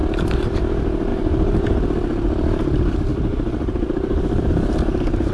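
Dirt bike engine running at steady, low revs while riding a trail, with a few light knocks and rattles along the way.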